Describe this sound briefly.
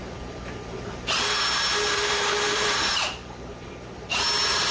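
Cordless drill with a 7/32-inch bit boring holes through the wall of a plastic 5-gallon bucket.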